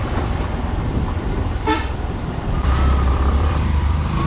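Riding noise from a scooter on a dusty road: steady engine and wind rumble. A single short horn toot sounds about two seconds in. The rumble gets louder a little before the three-second mark.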